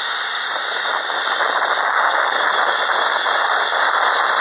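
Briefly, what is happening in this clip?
Boeing 737-800's CFM56-7B turbofan engines running at low power.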